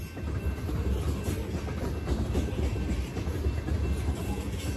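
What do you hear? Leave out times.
Freight train tank cars rolling past close by: a steady rumble of steel wheels on rail with clickety-clack from the wheels crossing the rail joints.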